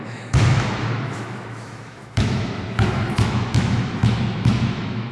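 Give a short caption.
A basketball bouncing on a sports hall floor.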